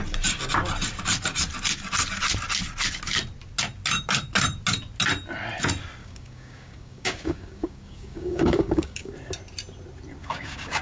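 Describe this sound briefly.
A hand scraper shaving cured spray foam insulation off a wall.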